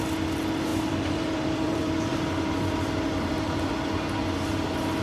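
Steady mechanical room hum with a constant tone, unchanging throughout.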